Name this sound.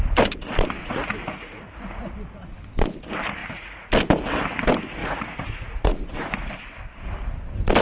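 rifle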